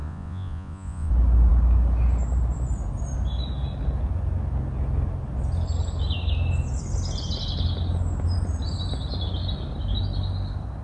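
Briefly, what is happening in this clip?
Small birds chirping and calling in short scattered bursts over a steady low rumble.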